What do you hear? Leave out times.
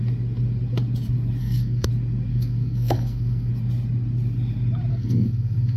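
Steady low mechanical hum.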